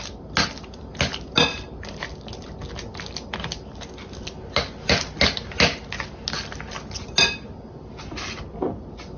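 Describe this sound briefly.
Metal fork stirring and mashing a thick, creamy cream-cheese and mayo filling in a ceramic bowl, its tines clinking against the bowl in irregular sharp taps.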